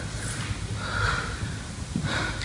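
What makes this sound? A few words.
breathing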